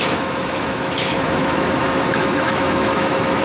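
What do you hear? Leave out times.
Inverter arc welders running with a steady fan hiss and a faint steady whine.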